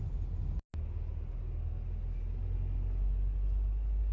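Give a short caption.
Steady low rumble of a vehicle driving on a rough road, heard from inside the vehicle.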